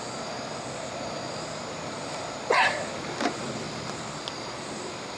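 Steady night-time insect chorus, with one short, sharp sound about two and a half seconds in and a brief click half a second later.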